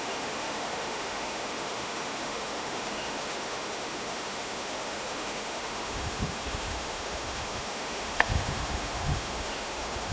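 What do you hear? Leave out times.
Cicadas buzzing in a steady, high-pitched continuous drone.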